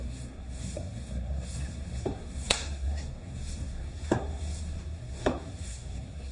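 A freshly repaired PCP air rifle hand pump being worked stroke after stroke to build pressure, with a sharp metallic click about once a second over a steady low hum.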